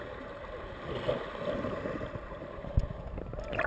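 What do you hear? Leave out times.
Muffled underwater sound heard through a GoPro's waterproof housing.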